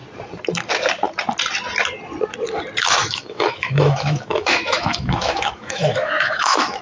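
Close-up mouth sounds of crisp food being bitten and chewed: a run of crackly crunches, with the sharpest bites about two and a half seconds in and again near the end.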